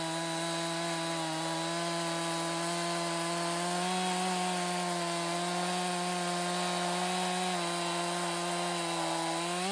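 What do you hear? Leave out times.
Stihl MS261C two-stroke chainsaw with a 3/8-pitch chain cutting through a log at steady high revs under load.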